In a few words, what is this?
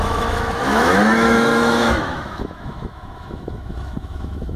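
snowmobile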